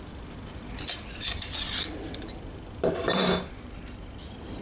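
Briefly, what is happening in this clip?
Metal parts of a hand plane clinking and scraping as it is taken apart: lever cap, plane iron and cap iron handled and set down on a wooden bench.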